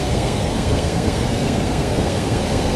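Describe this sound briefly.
Steady rushing of a mountain stream's waterfall, running high and swollen after a typhoon: a loud, deep, even rush of falling water.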